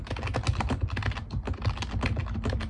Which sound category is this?
Sound effects > Other mechanisms, engines, machines